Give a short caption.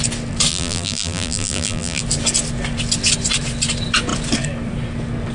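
Hands handling and sorting small plastic ink bottles.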